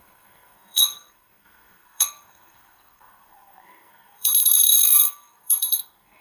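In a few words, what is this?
sanding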